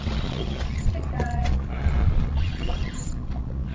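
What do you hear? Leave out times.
Wind buffeting the microphone on a small open boat, a steady low rumble throughout, with a few brief sharp ticks.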